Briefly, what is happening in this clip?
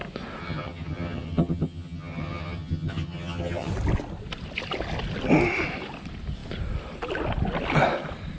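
Jackson Big Rig FD kayak moving through lily pads, the hull swishing and brushing through the pads with small water splashes.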